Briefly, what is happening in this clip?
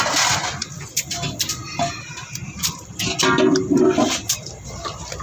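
Thick masala gravy being scooped by hand from a plastic bucket and splashed into a large aluminium cooking pot: wet slops and splashes with scattered clicks.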